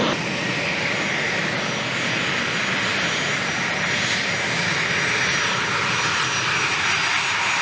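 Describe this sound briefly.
Twin General Electric TF34 turbofan engines of A-10 Thunderbolt II attack jets running at taxi power: a steady jet rush that grows slightly louder as the aircraft approach.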